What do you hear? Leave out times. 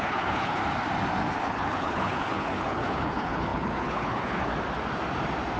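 Steady jet engine noise from an Airbus A320-214's CFM56 turbofans as the airliner touches down and rolls out along the runway.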